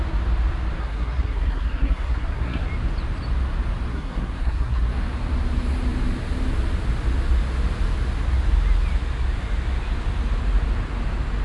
cologne, ubiering, strassenbahnwendehammer
soundmap: cologne/ nrw
wendehammer der strassenbahnen, verkehr der rheinuferstrasse, passanten
project: social ambiences/ listen to the people - in & outdoor nearfield recordings